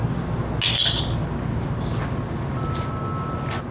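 Two sharp metallic clicks close together about a second in, from the aluminium pocket trowel's blade and handle being handled and worked. Faint high chirps and a steady low background run underneath.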